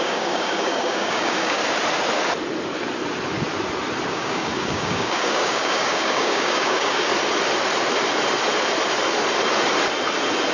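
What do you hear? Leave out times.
Steady rushing of flowing water, an even hiss with a thin, steady high-pitched tone running through much of it. The level jumps up and down several times.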